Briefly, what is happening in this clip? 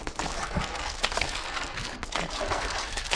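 River water rushing and splashing steadily around a boat on the current, with a low rumble underneath.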